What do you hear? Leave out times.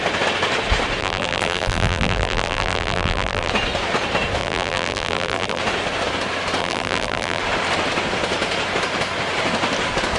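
NS class 1200 electric locomotive 1202 hauling a train of Intercity carriages past, its wheels clicking steadily over the rails and points.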